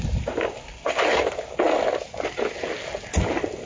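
Cashew nuts roasting in a metal pan over a wood fire, crackling and sputtering irregularly as the oily shells catch fire, with a sharp snap near the end.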